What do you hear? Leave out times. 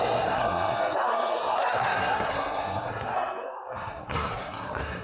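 Repeated knocks or thuds.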